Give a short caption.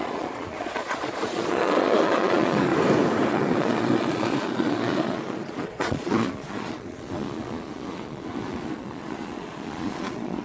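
Wind rushing over the microphone and the scrape and hiss of snowboard edges on packed snow while riding downhill, swelling and fading with speed.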